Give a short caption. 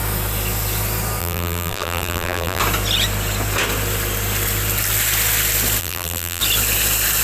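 Hitachi hydraulic excavator's diesel engine running steadily while it digs. Its pitch rises and falls as the hydraulics take load, with a few sharp knocks from the bucket and arm.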